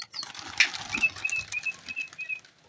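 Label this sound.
pigeon wings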